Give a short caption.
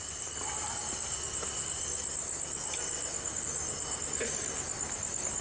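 Crickets chirping in a steady, high-pitched, rapidly pulsing trill.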